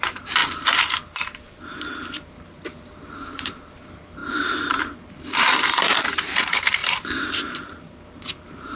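Loose steel washers clinking and jingling as hands rummage through a tray of them, with a busier burst of rattling about six seconds in.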